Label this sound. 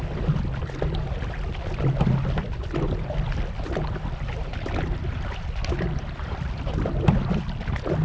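canoe paddle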